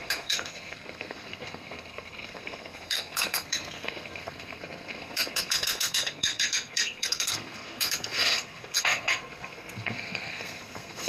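Spice containers and a metal spoon clinking and tapping against a stainless steel pan as masala powders are tipped onto chicken mince: scattered short clicks, with a quick run of taps about five and a half seconds in.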